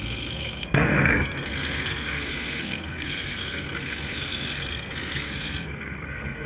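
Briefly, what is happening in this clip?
Grinding wheel of a manual cutter grinder sharpening the teeth of a gear-cutting hob.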